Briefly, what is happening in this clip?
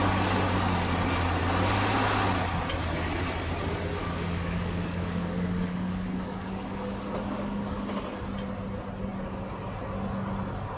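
Heavy diesel engine of earth-moving equipment running steadily.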